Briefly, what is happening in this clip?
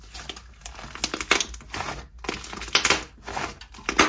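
Dense frosting-texture slime squished, folded and pressed by hand, giving off a steady stream of short, crisp air-bubble pops and crackles.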